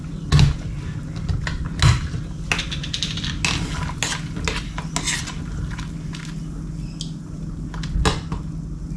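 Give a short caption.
Utensils clinking and scraping against a cooking pot and dishes, with scattered light clicks and a few sharper knocks.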